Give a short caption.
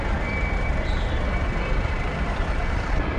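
Steady street traffic noise from vehicles running along a road.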